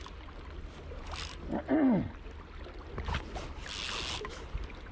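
River water flowing and lapping around a wading angler's legs, with a couple of short hisses. About two seconds in comes one short vocal exclamation falling in pitch.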